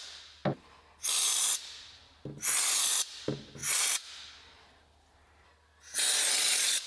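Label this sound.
spray gun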